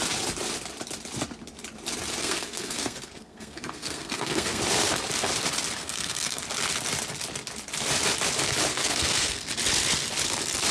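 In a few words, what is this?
plastic packaging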